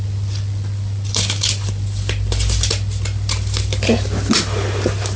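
Playing cards being handled and shuffled by hand: scattered soft rustles and flicks, with one sharp click about four and a half seconds in.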